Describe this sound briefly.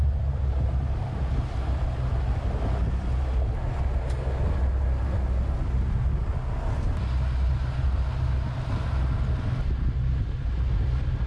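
Boat running at speed on its 200 hp outboard motor: a steady, loud low engine drone, with wind buffeting the microphone and water rushing past the hull.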